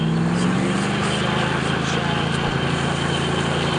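Dodge pickup's engine running at high revs, held steady after a slight rise near the start, as its rear wheels spin in mud trying to get the stuck truck out.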